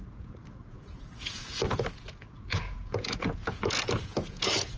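Hand tools being handled in a car's engine bay: a metal socket extension knocking and rubbing against plastic engine parts, in scattered clicks, knocks and short scrapes. The sound stops abruptly near the end.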